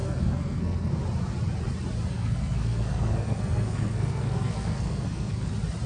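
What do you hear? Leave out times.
A steady low engine rumble under a loud, even hiss.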